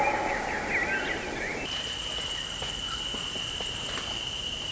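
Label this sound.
birds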